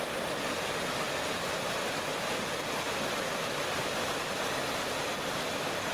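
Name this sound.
creek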